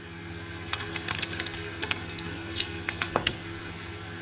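Shell of a boiled salted egg crackling as it is cracked and pried apart by hand, a run of small sharp clicks over a couple of seconds, over a steady low hum.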